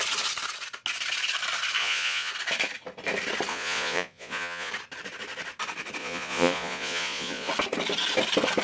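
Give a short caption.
Silicon carbide abrasive paper rubbed by hand over the rusted steel of a locking pliers.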